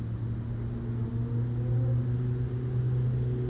Route du col du Chat virage belvédère, les insectes et les bruits de la vallée paysage sonore au crépuscule. Enregistreur Tascam DAP1 DAT. Extrait d'un CDR gravé en 2006 .
9 September, 20:30